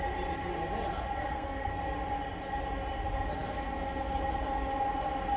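Metro train running at speed, heard from inside the passenger car: a steady low rumble with a steady whine of several tones on top.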